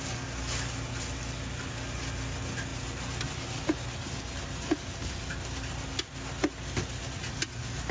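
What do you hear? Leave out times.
Steady low rumble of stall and street background.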